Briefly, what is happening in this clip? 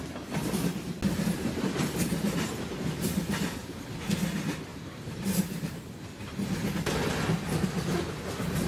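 A BNSF coal train rolling past.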